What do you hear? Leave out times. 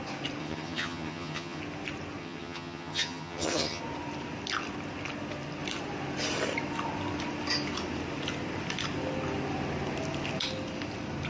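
Close-up eating sounds of a person chewing green mussels picked from the shell by hand.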